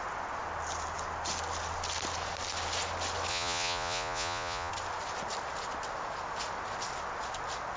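Footsteps crunching through dry leaf litter on a woodland floor, a steady walking pace that grows fainter as the walker moves away. A couple of sharp snaps, like small twigs breaking underfoot, come about one and a half seconds in, over a steady background hiss.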